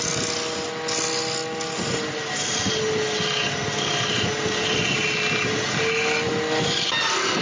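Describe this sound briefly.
Turning tool cutting into wood spinning on a lathe: a steady rasping scrape with fine rapid chatter.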